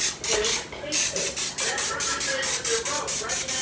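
Aerosol cooking spray hissing onto a metal muffin pan in quick, repeated short spurts as each cup is coated.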